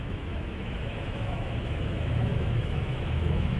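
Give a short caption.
Busy road traffic: the engine of a minibus moving close alongside, with motorcycle and car engines in slow traffic, a steady low rumble.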